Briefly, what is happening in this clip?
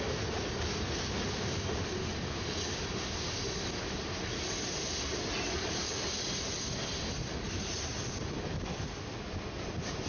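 Freight cars of a passing freight train rolling by, from lumber-loaded centerbeam flatcars to boxcars and tank cars: a steady, loud rumble and clatter of steel wheels on the rails.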